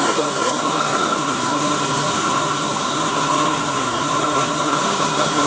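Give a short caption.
Zhongtuo cut-to-length and slitting machine for steel coil running: a steady mechanical hum with a steady high whine.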